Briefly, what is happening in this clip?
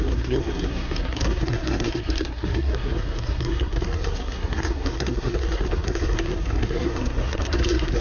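Bicycle riding over a bumpy dirt trail at about 10 mph, giving a steady low rumble of tyres and wind on the microphone. Frequent sharp clicks and rattles come as the bike jolts over the rough ground.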